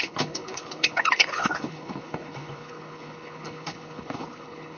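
Clusters of sharp clicks and knocks in two short bursts, about half a second and a second in, from work on taking an interior door off its hinges, then only a faint steady hum.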